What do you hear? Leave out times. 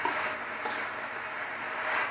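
A wooden-handled spatula stirring and scraping chopped cassava leaves around an aluminium wok, with irregular clicks as it knocks the pan, over a steady hiss.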